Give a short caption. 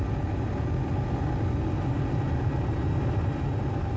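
Helicopter's engine and rotor noise heard from inside the cabin: a loud, steady deep drone with a few thin, steady whining tones above it.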